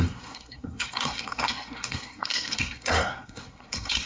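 A metal spoon clinking and scraping against a ceramic bowl as it stirs and scoops crushed ice, water chestnuts and palm seeds in syrup, with close-up slurping and chewing between the clinks.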